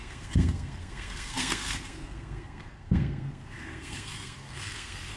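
Bubble wrap and plastic film crinkling and rustling as they are pulled off a machine, with two low thumps, one about half a second in and one about three seconds in.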